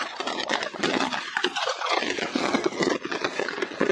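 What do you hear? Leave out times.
An ice-fishing sled being towed over snow on lake ice, scraping and crunching under the camera, with crunching footsteps in snow.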